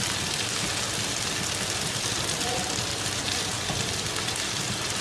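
Mushrooms and shallots sizzling steadily in butter in a frying pan over high heat.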